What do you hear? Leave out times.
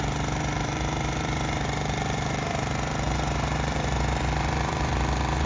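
Engine of a walk-behind greens reel mower running steadily as the mower travels across the turf.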